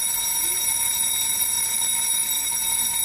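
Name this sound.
departure bell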